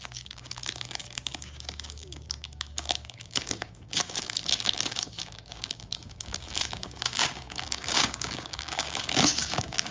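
Foil wrapper of a 2017 Leaf Draft football card pack crinkling and tearing as it is pulled open by hand. The crackle is irregular and gets busier in the second half.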